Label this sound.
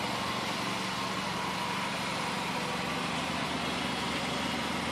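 machinery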